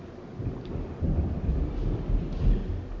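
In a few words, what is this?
rumble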